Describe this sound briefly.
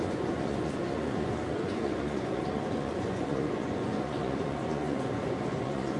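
Steady, loud mechanical drone of the room's air extraction ventilation, with a few steady tones in it and the odd faint click.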